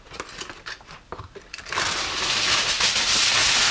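Heavy-duty aluminium foil being pulled off its roll, crinkling and rustling, with light handling clicks first and the rustle loudest about three and a half seconds in.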